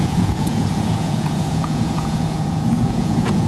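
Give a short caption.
Car driving, heard from inside the cabin: a steady engine hum with road noise.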